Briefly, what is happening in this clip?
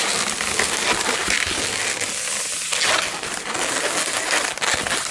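Inflated latex twisting balloons rubbing and crinkling against each other as one balloon is pushed through the loop twists of another, with scattered small clicks.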